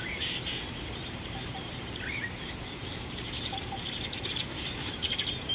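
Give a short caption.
Wild bush ambience: many short bird calls, chirps and whistles coming irregularly throughout, over a steady high-pitched insect drone.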